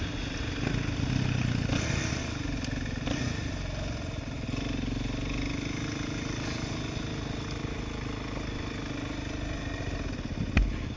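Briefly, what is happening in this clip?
Quad bike engine running steadily as it is ridden over a dirt track, its note rising and falling slightly with the throttle.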